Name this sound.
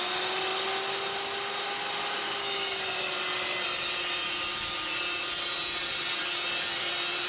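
chop saw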